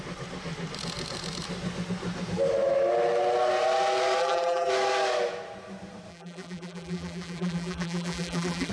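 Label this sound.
steam train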